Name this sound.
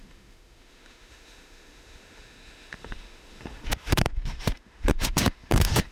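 surf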